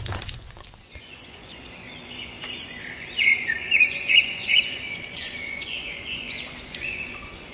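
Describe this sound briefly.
Songbirds singing in bursts of quick chirps and trills, in several phrases, over a faint steady hum.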